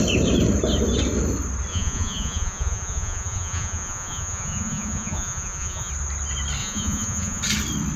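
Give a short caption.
Chickens clucking and calling in a wire coop.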